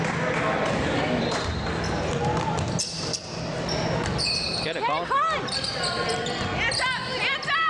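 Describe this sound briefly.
Basketball bouncing on a hardwood gym court amid the bustle of a game: short high squeaks from sneakers and indistinct shouts and chatter from players and spectators, echoing in a large gym.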